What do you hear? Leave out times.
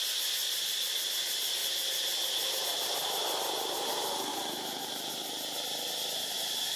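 Steady high-pitched drone of insects in the trees.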